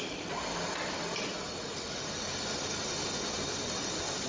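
Steady machinery din on a steel foundry floor, with a low hum underneath, and a few short metallic clinks in the first second and a half.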